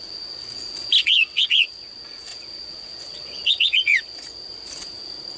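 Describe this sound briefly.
Female red-whiskered bulbul calling.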